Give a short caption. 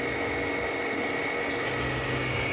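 Cooling fan of a Sanyo Denki SanMotion RS1A05AC AC servo amplifier running under power.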